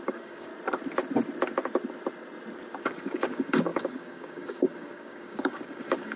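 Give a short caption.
Scattered small clicks and taps of a screwdriver and tiny crosshead screws being handled and driven back into a Samsung Galaxy A32 phone's frame, coming irregularly, sometimes several in quick succession.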